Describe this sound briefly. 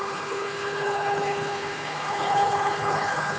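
John Deere 6105R tractor's four-cylinder diesel running steadily as it spreads mineral fertilizer with its Rauch spreader, with a steady whine over the engine. It grows steadily louder as the tractor approaches.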